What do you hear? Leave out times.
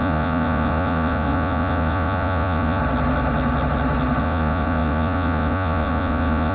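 CNC machining centre making a long-reach cut in cast iron with a vibration-dampened boring bar, the spindle turning at 616 rpm.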